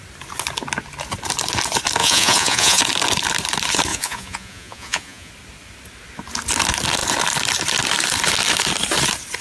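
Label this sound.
plastic bag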